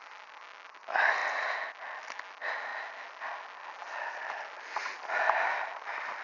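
A person breathing heavily and unevenly, with loud breaths about every second and a half.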